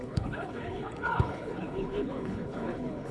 Rue Jean Macé, Bergerac, France - Listening to Bergerac FC v Andrezieux from behind the dugout
Listening to Bergerac FC v Andrezieux in the CFA National 2 from the gravel path behind the dugout. I made this recording with my Tascam DR-40.
18 August 2018